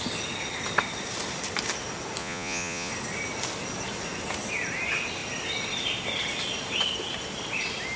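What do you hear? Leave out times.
Tropical forest ambience: insects hold several steady high-pitched tones while birds give many short, down-sweeping chirps again and again.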